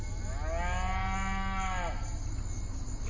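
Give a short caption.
Night ambience: insects chirping steadily.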